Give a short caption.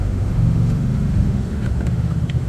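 A steady low motor hum.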